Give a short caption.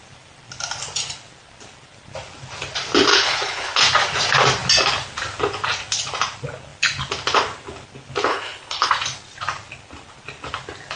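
Close-up chewing of a papaya salad made from rehydrated dried green papaya strands, heard as irregular crunchy clicks.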